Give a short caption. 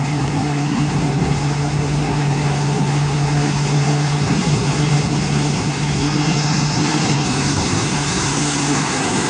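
Engine of a self-propelled celery harvester, a converted bean puller, running steadily under load as it works along the row.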